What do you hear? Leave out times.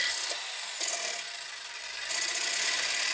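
DeWalt jigsaw with a metal-cutting blade sawing through a metal plate clamped in a vise.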